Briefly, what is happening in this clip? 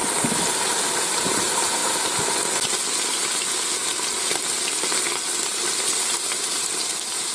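Thin-sliced beef sizzling in oil in the ceramic inner pot of a Ninja Foodi, with occasional light clicks and scrapes of silicone tongs lifting the meat out.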